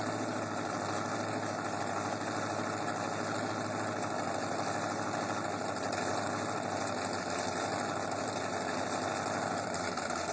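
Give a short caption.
Twin inboard engines of a performance boat with stern drives, idling steadily on the trailer, fed cooling water by a garden hose, with their thru-transom exhausts spitting water spray.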